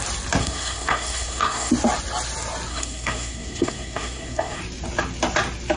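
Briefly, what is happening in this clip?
Red onions and tomato paste frying in oil with a steady sizzle while a wooden spoon stirs, with frequent sharp knocks and scrapes against the pan.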